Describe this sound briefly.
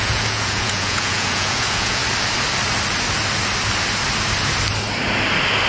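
Steady rain, a dense hiss, with a low steady hum underneath.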